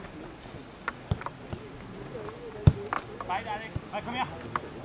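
Short shouts from football players across the pitch, with several sharp knocks scattered through, the loudest about two and a half seconds in.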